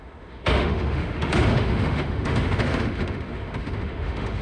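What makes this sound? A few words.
car tyres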